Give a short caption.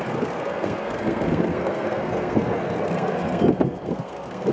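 Golf cart driving along a paved road: steady wind rushing over the microphone over the cart's running and tyre noise.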